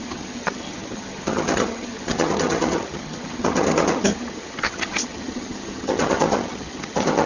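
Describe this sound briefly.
Scattered light clicks, knocks and short scrapes of plastic and metal as a radiator, condenser and cooling-fan assembly is pushed and adjusted into place by hand.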